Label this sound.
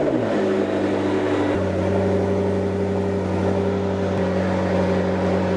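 car engine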